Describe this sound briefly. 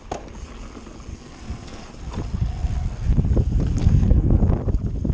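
Kona mountain bike descending a rough gravel and grass trail: wind buffeting the microphone, tyres crunching over stones and many quick knocks and rattles from the bike.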